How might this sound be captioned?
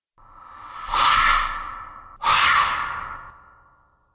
Sound effects > Other
Ghostly Swoosh
A spooky noise I made to accentuate the movement of a monster in a video many years ago.